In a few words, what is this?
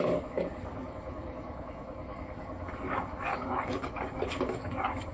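pot and ladle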